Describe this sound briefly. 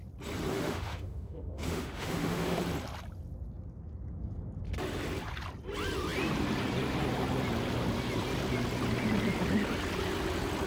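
Radio-controlled 4x4 mud trucks' electric motors and drivetrains whining, rising and falling with the throttle, as their tyres churn and splash through deep muddy water. The sound drops away briefly a few times when the trucks pause.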